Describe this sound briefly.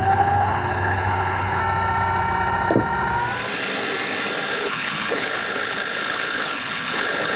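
Benchtop milling machine's spindle motor spinning up with a rising whine.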